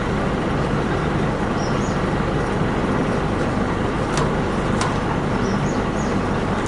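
A heavy vehicle's engine running steadily at an even pitch, with a few short high chirps over it and two sharp clicks about four and a half seconds in.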